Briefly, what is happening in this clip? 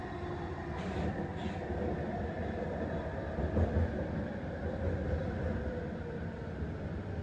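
Vancouver SkyTrain car running with a steady low rumble. The whine of its linear induction motors comes in several tones that fall slowly in pitch as the train slows down.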